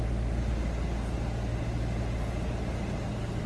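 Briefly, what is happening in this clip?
Bus engine and road noise heard from inside the cabin: a steady low rumble.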